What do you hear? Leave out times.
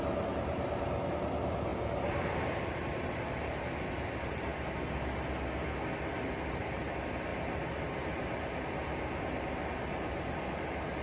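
Siemens SC-44 Charger diesel locomotive running while standing at the platform.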